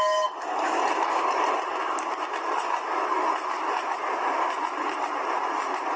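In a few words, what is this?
steam locomotive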